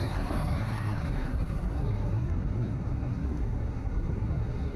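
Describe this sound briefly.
Steady wind and road noise from a velomobile rolling along a highway shoulder.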